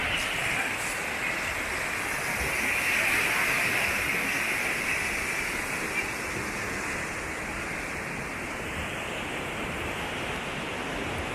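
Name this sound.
ocean waves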